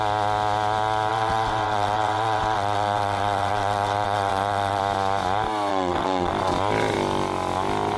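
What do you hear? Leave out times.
Two-stroke chainsaw running under load as its bar rips lengthwise through a jackfruit log. The engine pitch keeps wavering up and down as the chain bites and frees in the cut.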